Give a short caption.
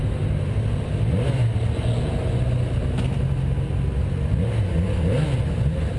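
Motorcycle engine running steadily at low speed in slow town traffic, heard from the bike's onboard camera.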